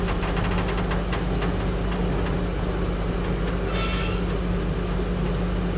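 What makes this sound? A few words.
freight train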